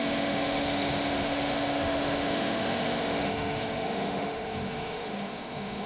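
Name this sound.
pressure washer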